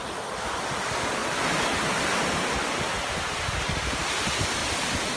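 Sea surf washing onto a sandy beach, swelling about one and a half seconds in, with wind buffeting the microphone in low gusts.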